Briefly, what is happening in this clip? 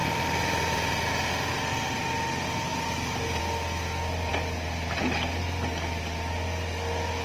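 Hitachi Zaxis 48U mini excavator working its arm and bucket, its four-cylinder Yanmar 4TNV88 diesel running steadily under a steady high whine, with a few short knocks along the way. This is a working test of the machine after a control valve repair.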